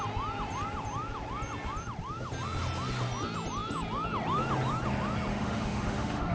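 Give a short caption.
Police vehicle siren in a fast yelp.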